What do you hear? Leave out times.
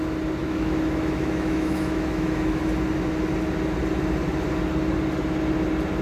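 A machine's engine running steadily with a cab fan or air-conditioning blower, an even hum holding one tone over a low drone, without any change in speed.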